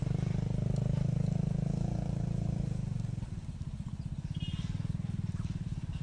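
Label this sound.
engine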